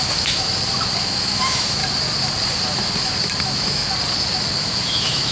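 Insects buzzing at one steady high pitch, over a low background hum, with a few faint clicks; the sound drops out for an instant near the end.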